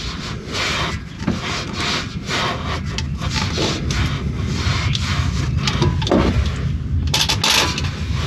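Oil filter wrench being worked back and forth on a Ford 6.7L Powerstroke's spin-on oil filter to break it loose, a rasping stroke about twice a second. A sharp clank comes about six seconds in, and a quick rattle of metal clanks follows a second later.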